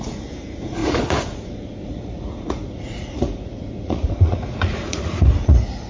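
A paper cremation float is handled on a countertop while a cloth wipes its rim. There is a short rubbing swish about one and a half seconds in, then scattered light knocks, and two heavy thumps close together near the end.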